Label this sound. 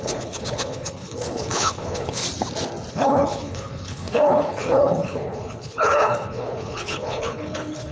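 dog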